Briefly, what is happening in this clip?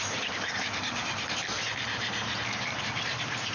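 Boston Terrier puppies panting while they play.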